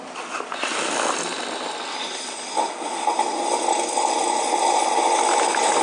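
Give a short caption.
A man drinking at length from a tumbler.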